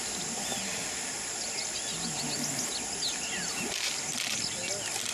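A greater one-horned rhinoceros splashing water with its head as it swims in a river: a few short sharp splashes about four to five seconds in, over a steady background hiss.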